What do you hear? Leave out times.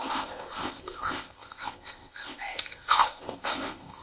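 Crisp fried papad being bitten and chewed close to the microphone.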